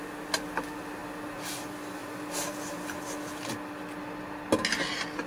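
A few light clicks and knocks with brief rustling over a steady low hum, the loudest cluster about four and a half seconds in.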